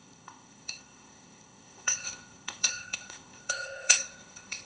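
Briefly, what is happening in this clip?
A metal spoon held in the mouth clinking against bowls in scattered, irregular strikes, several ringing briefly.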